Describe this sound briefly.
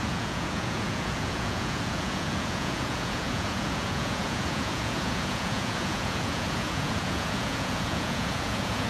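Great Falls of the Potomac River: whitewater rushing over the rocky falls and rapids, a steady, unbroken rush of water.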